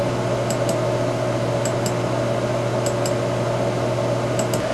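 Computer mouse clicking: four quick pairs of soft clicks spaced about a second apart, over a steady low electrical hum and hiss.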